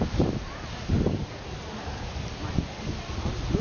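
Wind buffeting the camera's microphone: an uneven low rumble over a steady hiss.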